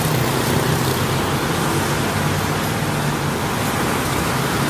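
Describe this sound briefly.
Street traffic, with a vehicle engine running close by as a steady low hum over the road noise.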